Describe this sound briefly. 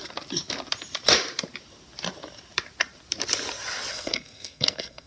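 Handling noise as plastic toys are moved and bumped over a foam play mat and carpet: scattered knocks and taps with light rustling.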